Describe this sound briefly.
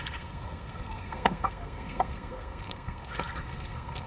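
Hens pecking food from a ceramic bowl: irregular sharp taps of beaks striking the bowl, with soft clucking between them.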